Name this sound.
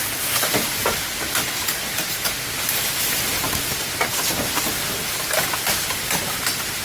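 knocks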